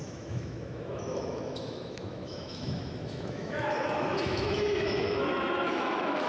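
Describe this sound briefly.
Futsal game in a reverberant sports hall: indistinct shouts and calls from players and bench, with a few ball kicks and thuds on the hard court.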